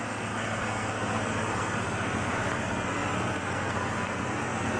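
Okuizumo Orochi trolley train's diesel engine running steadily: a low, even hum over a constant rumble.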